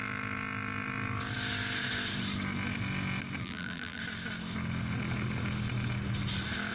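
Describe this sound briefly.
Sport quad's single-cylinder four-stroke engine under way at speed, revving up through the gears with pitch climbing and dropping back at each shift.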